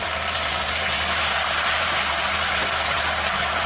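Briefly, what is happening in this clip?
Fish pieces deep-frying in hot oil in an aluminium pan, a steady sizzle.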